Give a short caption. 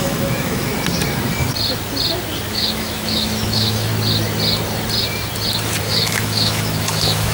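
Outdoor ambience with birds singing: scattered calls.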